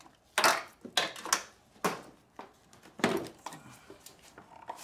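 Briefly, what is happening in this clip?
Clicks, knocks and rattles of hands working the plastic air-filter housing, the mass air flow sensor connector and the intake hose loose.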